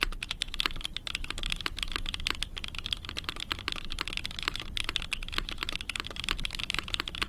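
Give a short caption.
Continuous typing on a Keycult No.1/65 mechanical keyboard in black brass with a polycarbonate half plate, GMK keycaps and lubed Black Cherry Pie frankenswitches (Cherry top, Cream stem, Alpaca bottom, 55 g springs): a dense, steady stream of keystrokes with no pauses.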